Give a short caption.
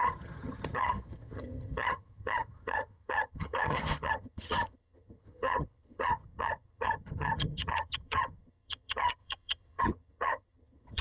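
A dog barking over and over in quick runs of several barks, with short gaps between the runs.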